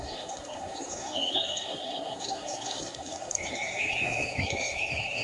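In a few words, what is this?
bird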